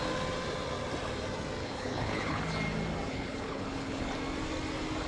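Radio-controlled 3D aerobatic helicopter flying, its rotors and drivetrain giving a steady whine. The pitch dips and then rises again about halfway through as it maneuvers.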